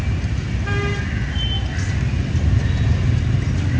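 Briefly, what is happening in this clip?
Street ambience: a steady low rumble of passing traffic and motorbikes.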